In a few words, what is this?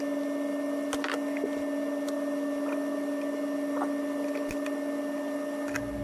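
hum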